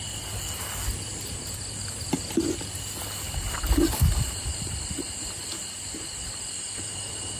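Night insects, crickets, trilling steadily in the background, with one sharp knock about two and a half seconds in and a few brief low sounds about a second later.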